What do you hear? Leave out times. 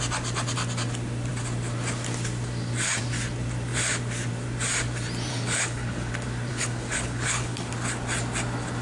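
Esterbrook Estie fountain pen nib scratching faintly across sketchbook paper in a run of short strokes and quick scribbled hatching, with a few louder scratches among them, over a steady low hum.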